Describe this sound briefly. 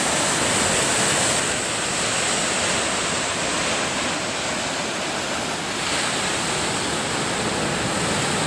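Ocean surf: waves of about 3 to 5 feet breaking and washing against the cliffs in a steady rush, with some wind on the microphone.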